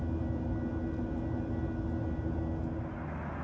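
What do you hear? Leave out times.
Jet airliner engine noise heard inside the cabin: a steady low drone with held whining tones.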